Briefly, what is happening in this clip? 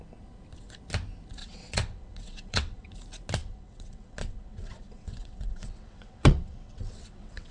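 Trading cards being handled and set down on a tabletop.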